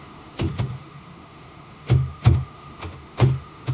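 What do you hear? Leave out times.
Slow, one-key-at-a-time typing on a computer keyboard: about twenty separate key clicks at uneven intervals, with short pauses between small runs of keys.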